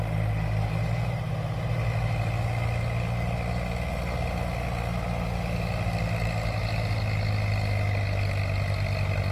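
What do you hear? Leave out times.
Steady tractor-engine sound, running without let-up.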